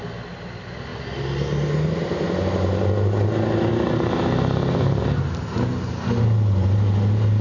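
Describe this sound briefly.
Scania V8 truck approaching, its diesel engine growing steadily louder and rising in pitch.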